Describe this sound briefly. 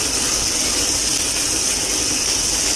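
Matar paneer masala sizzling steadily in oil in a nonstick pan as it is stirred with a silicone spatula; the masala has just begun to release its oil.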